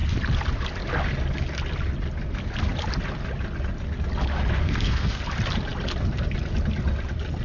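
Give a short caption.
Fishing boat's engine running steadily as a low hum, with a few sharp knocks scattered through it.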